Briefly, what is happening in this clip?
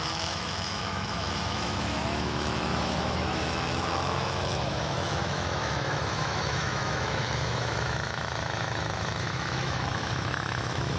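Several racing motorcycles' engines running as they lap the circuit, a steady mass of engine noise whose pitch rises and falls with throttle and gear changes.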